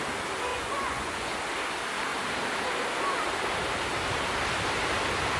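Sea surf washing onto the beach in a steady hiss, with wind buffeting the microphone.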